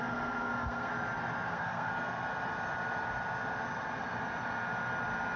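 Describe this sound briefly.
M1A1 Abrams tank's AGT1500 gas turbine engine whining steadily as the tank creeps over sand.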